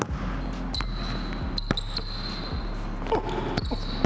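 Basketball being dribbled hard on a hardwood gym floor: irregular sharp bounces as the player changes speed and direction.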